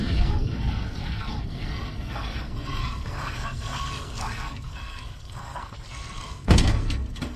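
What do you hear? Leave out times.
A goat being hand-milked: quick short squirts of milk hissing into a metal bowl, in a steady rhythm.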